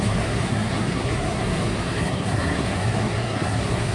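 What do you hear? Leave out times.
Steady hum of a motor-driven pump running, the kind that feeds stain through a hose to a spray wand.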